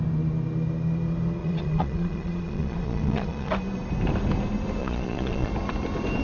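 Toddler's kick scooter's small plastic wheels rolling over asphalt: a steady rumble with scattered light rattles and clicks, the scooter riding on worn tires, with one sharp knock near the end.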